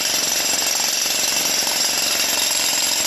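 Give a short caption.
Makita HM1306 electric demolition hammer breaking up concrete, its bit pounding into the slab.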